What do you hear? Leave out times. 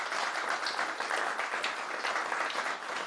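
A small seated audience applauding.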